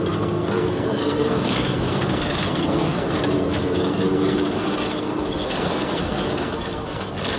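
Cummins Westport ISL-G natural-gas engine and drivetrain of a New Flyer XN40 transit bus, heard from the rear of the passenger cabin, running under way with a steady drone over road rumble.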